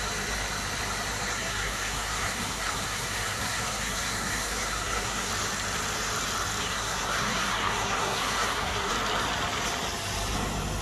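Steady drone of a light single-engine airplane's engine and propeller heard inside the cabin in flight. It grows a little louder and deeper near the end.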